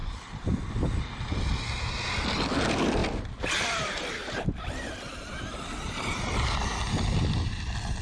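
Arrma Mojave 8S brushless electric RC truck running, its motor whining up and down in pitch as it speeds up and slows, over a steady low rumble.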